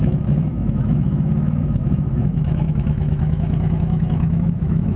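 Demolition derby car engine idling steadily, heard from inside the car.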